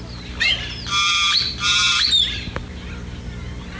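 A bird gives two harsh squawks, each about half a second long, after a brief chirp.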